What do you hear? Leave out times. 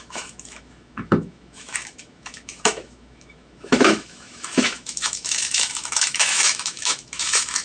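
Trading-card packaging being opened by hand: scattered clicks, taps and rustles as a cardboard box and cards are handled.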